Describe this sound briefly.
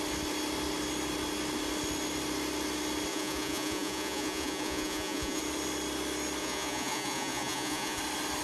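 Pressure washer running steadily while its jet sprays the wooden slats of a bench: a constant motor hum with a strong low tone under the wide hiss of the water spray.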